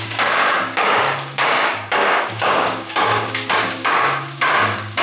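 Hammer blows on wood, a steady run of about ten strikes at nearly two a second, knocking at a wedged piece of closet shelving during demolition.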